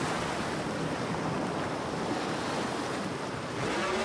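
Steady wash of water and waves. Near the end a jet ski engine comes in, its pitch rising.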